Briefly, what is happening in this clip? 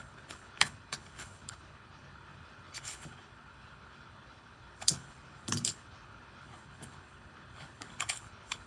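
Hands handling the box and plastic packaging of a camera lens protector.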